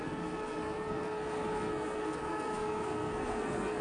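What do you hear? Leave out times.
EP2K electric locomotive moving off with a passenger train.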